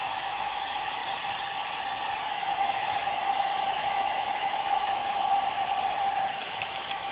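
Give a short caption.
Hair dryer blowing steadily: a constant rush of air with a steady whine from its motor.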